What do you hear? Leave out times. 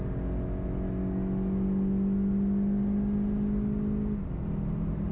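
In-cabin sound of a VW Golf GTI TCR's turbocharged 2.0-litre four-cylinder at speed, with steady road rumble beneath.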